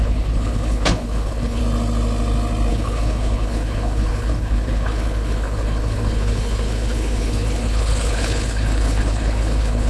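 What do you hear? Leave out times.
Tracked excavator's diesel engine running steadily under load as the machine digs soil and swings to load, with a strong low hum.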